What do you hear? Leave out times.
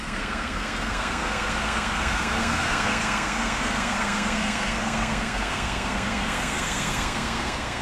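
City street traffic.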